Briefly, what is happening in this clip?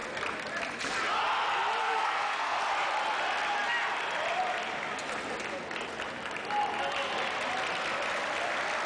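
Kendo fencers' long, drawn-out kiai shouts, broken by sharp knocks from bamboo shinai strikes and stamping feet on the wooden floor.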